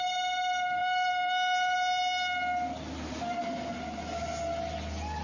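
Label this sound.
train horn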